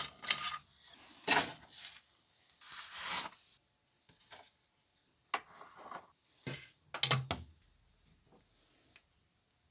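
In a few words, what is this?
drill press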